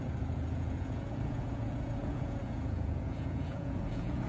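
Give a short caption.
Dennis Elite 6 side-loader garbage truck's diesel engine running low and steady as it draws up and stands at the kerb, with a steady whine over the engine.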